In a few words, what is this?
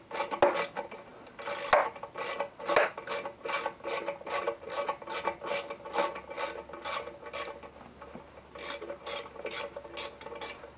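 ratchet wrench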